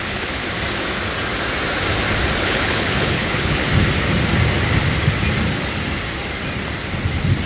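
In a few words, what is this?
rainstorm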